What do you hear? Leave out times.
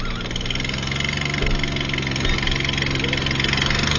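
Radio-controlled truck's motor and drivetrain running, its pitch rising and falling with the throttle, with tyre and body noise as it drives over mud and grass.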